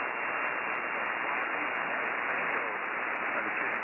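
Steady hiss and static from an Icom IC-9700 receiving in SSB on a linear satellite's downlink. A faint, garbled voice comes through the noise toward the end.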